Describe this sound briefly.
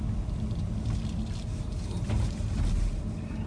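Car driving slowly, giving a steady low rumble of engine and road noise.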